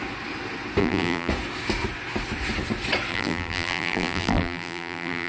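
Handling noise as the Akai MPC Live is turned in the hands: scattered knocks and rubs against its casing. The loudest is a sharp knock about four seconds in.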